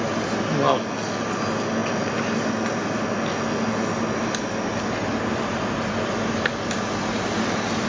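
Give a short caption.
Steady machine hum holding several even tones, under which a man quietly chews a mouthful of pizza.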